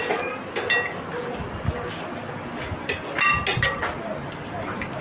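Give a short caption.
Metal fork clinking against a glass salad bowl while picking up lettuce.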